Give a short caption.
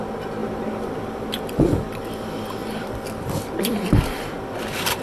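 Close-up eating and drinking sounds after a swig of beer: chewing and swallowing.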